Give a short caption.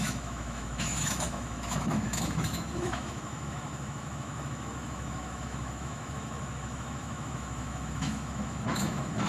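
Heavy diesel earth-moving machinery running steadily, with many irregular sharp metallic clanks and knocks.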